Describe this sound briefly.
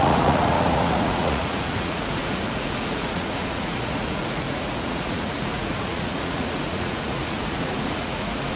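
Steady rushing of water pouring over a river weir, a constant roar with no pauses.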